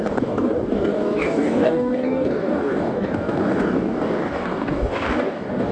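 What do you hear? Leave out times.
Super73 Z1 e-bike in motion: steady rushing noise of wind and tyres on the road.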